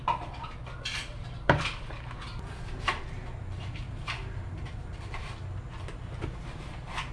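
A few scattered clinks and knocks of cookware and kitchen things being handled, the sharpest about one and a half seconds in, over a steady low hum.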